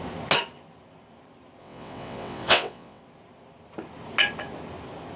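Sledgehammer striking a steel splitting wedge driven into an oak log: three sharp metallic blows about two seconds apart, the first with a brief high ring, and a light tap just before the third.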